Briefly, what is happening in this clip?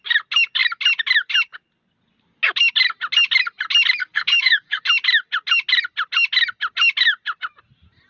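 Grey francolins calling.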